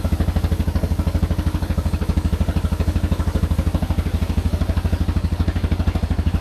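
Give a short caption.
Diesel engine driving a band sawmill runs steadily with a fast, even chug and a strong low rumble, while the saw cuts a log being pushed through it.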